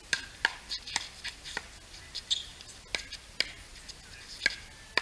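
Pickleball rally: a quick, irregular series of sharp pops as paddles strike the plastic ball and it bounces on the hard court, about ten in all.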